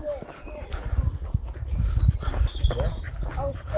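A dog whining briefly a few times over a heavy low rumble of wind and handling on the microphone.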